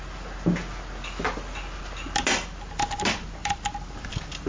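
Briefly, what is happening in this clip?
Scattered knocks and clicks of metal parts and tools being handled over a low hum.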